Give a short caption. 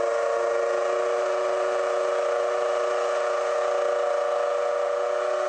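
D51 steam locomotive standing with a steady hiss and hum.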